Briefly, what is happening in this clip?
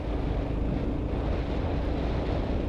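Motorcycle engine running steadily at low speed on a rough dirt track, picked up by a helmet-mounted camera under a steady noisy rush.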